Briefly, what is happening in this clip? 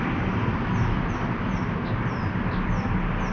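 Outdoor town ambience.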